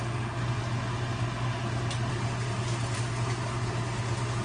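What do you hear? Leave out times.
Pork frying in a pan, sizzling steadily over a constant low hum.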